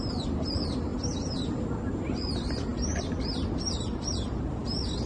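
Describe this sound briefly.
A small bird chirping.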